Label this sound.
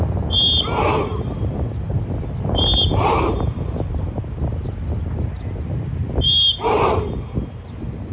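group shout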